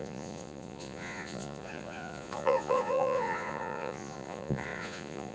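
Aseel rooster crowing once, starting about two and a half seconds in: a wavering opening followed by a long held note that slowly falls away. A short knock follows near the end.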